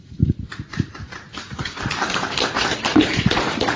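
Audience applause: a few scattered claps at first, building to steady clapping from about one and a half seconds in.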